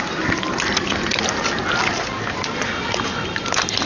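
Irregular small splashes and sharp clicks, a handful over a few seconds, over a faint hiss: small fish flapping in shallow, muddy rainwater runoff.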